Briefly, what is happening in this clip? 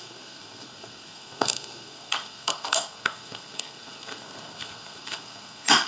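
Small metal clicks and taps, irregular and spaced out, from the clamp and spring of a Hot Tools gold curling iron being pressed into place and worked at the hinge.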